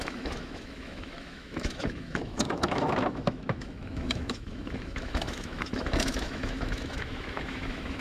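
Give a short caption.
Mountain bike riding down a bike-park trail: continuous rushing noise with a steady hum and frequent rattles and knocks from the bike over rough ground.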